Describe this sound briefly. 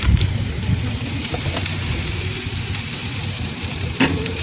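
Raw Wagyu steaks sizzling steadily as they sear on a hot charcoal grill grate, with a few sharp clicks as metal tongs set them down.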